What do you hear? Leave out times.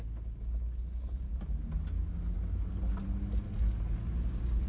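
Inside a vehicle's cabin, its engine and tyres rumble on a gravel road, with scattered small ticks of stones.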